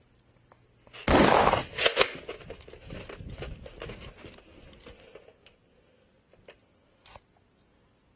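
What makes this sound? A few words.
gunshot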